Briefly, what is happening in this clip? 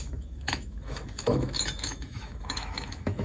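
Irregular clicks, taps and light rattles of a brushless sewing-machine servo motor and its plastic mounting parts being handled and fitted together by hand.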